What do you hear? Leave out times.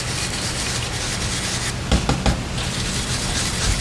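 A stiff ink blending brush scrubbing and swirling ink onto paper through a stencil, a faint steady rubbing.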